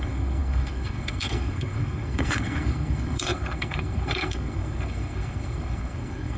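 Small metal parts clinking: four light metallic clicks about a second apart, the loudest about three and a half seconds in, as a steel grease cap and washer are fitted over the spindle pin of a VW Bus front beam.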